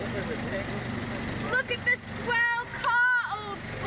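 An open vintage-style roadster's engine running steadily with a low rumble. From about halfway, high-pitched excited voices call out over it.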